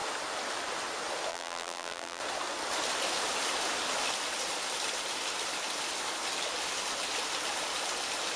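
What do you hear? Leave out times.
Mountain river water rushing and splashing over rocks in a steady hiss.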